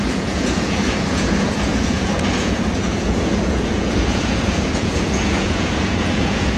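Freight train of flat wagons carrying tank containers rolling past at a steady speed: a continuous rumble of wheels on rails with occasional clacks over the rail joints.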